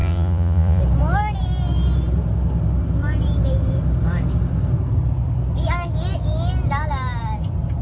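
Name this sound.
truck engine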